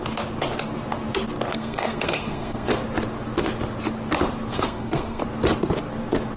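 Plastic food-storage bins and their snap-on lids being handled and pressed shut: a string of irregular sharp clicks and taps, over a faint steady hum.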